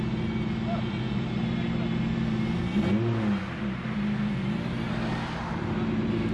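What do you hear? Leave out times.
Supercar engines as the cars drive off slowly one after another.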